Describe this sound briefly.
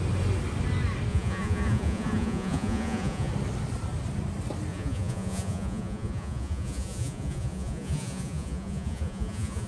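Street traffic of cars and motorcycles going by, a continuous low engine noise, with people's voices in the background.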